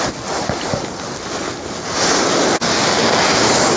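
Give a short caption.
Rustling and a few soft clicks of handling close to the forest floor.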